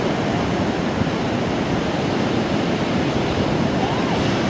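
Pacific Ocean surf breaking and washing up a sandy beach: a steady, even rush of waves.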